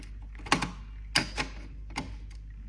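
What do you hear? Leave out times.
Scattered sharp clicks and light taps, about half a dozen, as a multimeter test probe and its leads are handled against a variable frequency drive's plastic screw-terminal block.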